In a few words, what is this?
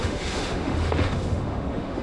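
wind and water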